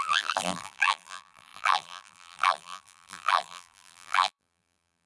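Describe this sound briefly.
A pug barking repeatedly. It starts with a quick run of yelps, some rising in pitch.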